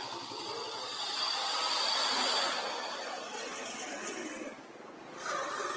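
Busy street noise with rattling and a motor vehicle passing close, loudest about two seconds in; a short higher-pitched tone sounds near the end.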